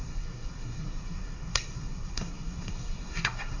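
Paper and marker handling on a desk: one sharp click just under two seconds in, a fainter click shortly after, then a few softer ticks and rustles as a sheet of paper is lifted. A steady low hum runs underneath.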